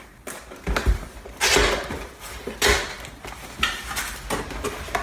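Cardboard camera box being opened and its contents handled: a series of sharp knocks and rustles, the loudest about one and a half seconds in.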